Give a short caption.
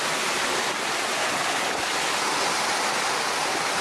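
Small waterfalls pouring down a rock wall into a shallow pool, making a steady, unbroken rush of falling and splashing water.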